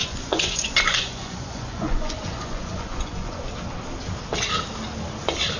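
Metal wok spatula scraping and knocking against a black wok as stir-fried clams are scooped out onto a plate, with the sauce left in the hot wok sizzling. The scrapes come in a quick run at the start and again about four and a half seconds in.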